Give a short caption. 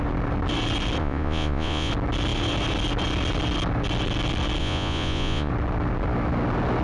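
Motorcycle engine running while riding, mixed with loud wind and road noise on the microphone.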